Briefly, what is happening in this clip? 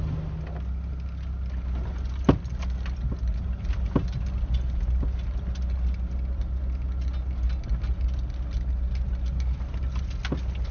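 Jeep driving slowly over a bumpy dirt trail, heard from inside the cabin: a steady low engine and road drone.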